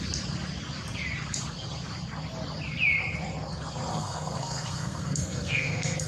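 Outdoor ambience of a steady insect drone, with a short descending whistled call that comes three times, and a few sharp clicks in between.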